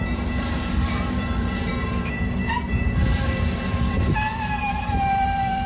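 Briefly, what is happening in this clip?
Metra push-pull commuter train passing close by: stainless bi-level gallery coaches rumbling and clicking over the rails.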